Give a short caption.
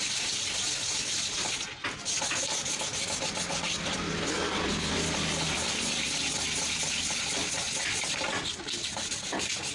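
Fine 1000-grit sandpaper being rubbed by hand back and forth over a wet plastic motorcycle headlight lens, a continuous scratchy rubbing in quick strokes. It is the wet-sanding stage that takes the yellowed, oxidised surface off the lens.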